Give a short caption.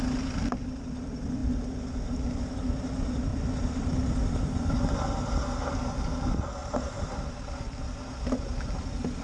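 Road traffic: a steady car-engine hum from queued and passing cars over a low rumble of wind on the microphone.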